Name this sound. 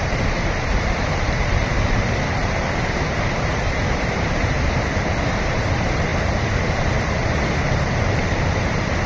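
waterfall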